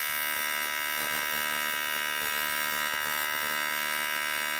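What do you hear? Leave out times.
Pedal-controlled TIG welding arc laying a tack weld on thick material at around 190 amps, giving a loud, steady buzz.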